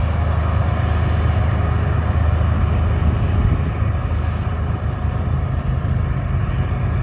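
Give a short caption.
Diesel freight locomotives running close by.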